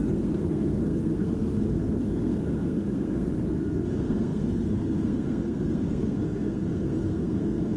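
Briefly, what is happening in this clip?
Cabin noise of a Boeing 737 jetliner landing. The engine and airflow noise runs steady on approach.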